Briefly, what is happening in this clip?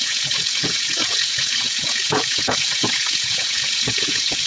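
Chicken pieces frying in a pan.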